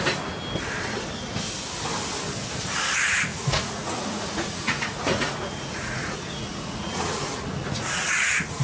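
MX-14G automatic thermoforming and stacking machine running: a steady clatter of clicks and knocks from its moving parts, with loud hissing blasts of air about three and eight seconds in.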